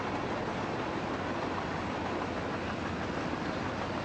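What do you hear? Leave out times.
Freight train of hopper and tank cars rolling past steadily on the track, with a New Holland 8870 tractor pulling a Kinze planter through the field coming close by.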